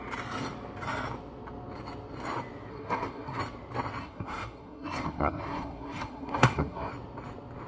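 A table knife spreading mayonnaise over a slice of crisp toasted bread, the blade rasping across the toast in repeated, irregular strokes.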